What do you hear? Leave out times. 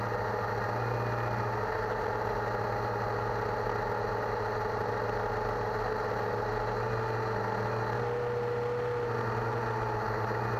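Cheerson CX-20 quadcopter's four brushless motors and propellers running in steady flight, a loud, steady droning whine as picked up by a camera mounted on the craft.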